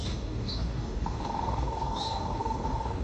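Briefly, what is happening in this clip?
Birds calling among the trees.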